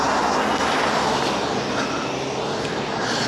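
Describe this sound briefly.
Road traffic on a busy street.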